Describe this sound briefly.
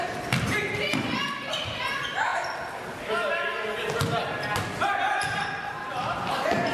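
Basketball game in a school gymnasium: a ball bouncing on the hardwood court in repeated sharp thuds, with players and spectators calling out.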